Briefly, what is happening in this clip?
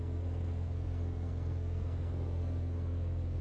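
Cessna 182's six-cylinder piston engine and propeller running, heard from inside the cabin.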